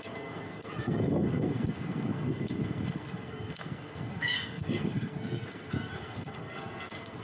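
Pruning shears snipping twigs of a ficus bonsai, a sharp click every second or so at an irregular pace, amid the rustle of branches and leaves being handled. The rustling is loudest about a second in.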